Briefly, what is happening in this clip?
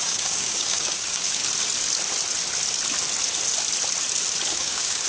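Heavy rain falling with a steady hiss.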